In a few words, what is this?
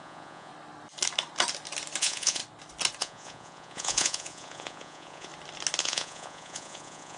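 packaging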